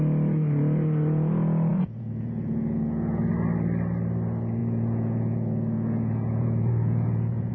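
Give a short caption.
Rally car engines at high revs: one engine rises and falls in pitch as it is worked.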